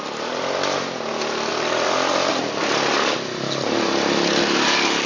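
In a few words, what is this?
engine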